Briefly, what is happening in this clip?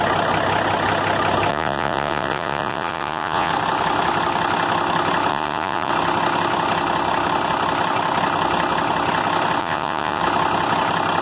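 Volvo TD40 diesel engine idling steadily with a freshly repaired injector washer, running smoothly.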